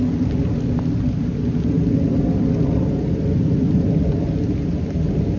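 Light steady rain, little more than a drizzle, falling on the leaves and ground, with a steady low rumble underneath.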